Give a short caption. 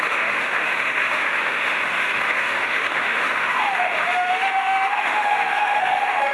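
Audience applauding steadily after a stage performance.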